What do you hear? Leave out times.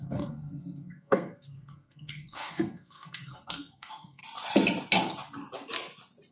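Close-up eating sounds: a man chewing and slurping chow noodles, with scattered light clicks of a spoon and fork on the plate.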